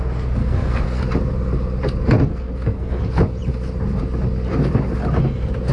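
Steady low drone of the fishing boat's engine running, with a few short knocks and clatter as a plastic cooler lid is opened and handled.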